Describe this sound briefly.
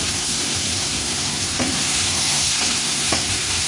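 Sliced onions, tomatoes and squash cubes sizzling steadily in hot oil in a frying pan, with a spatula stirring them and a few light knocks against the pan.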